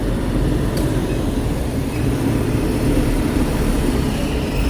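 Regional bus engine running with a steady low rumble as the bus pulls up at the stop.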